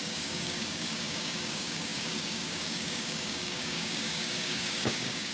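Zucchini slices and shrimp sizzling steadily in a hot wok, with a single sharp click about four and a half seconds in.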